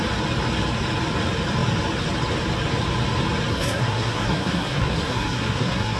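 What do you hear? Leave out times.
Biosafety cabinet blower running, a steady storm-like rush of air with a low hum under it. A few faint clicks stand out against it.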